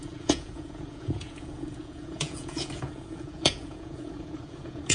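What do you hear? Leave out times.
Spoon stirring in a stainless steel saucepan of water, vegetables and quinoa-brown rice blend, with several sharp clinks against the pan, over a faint steady hum.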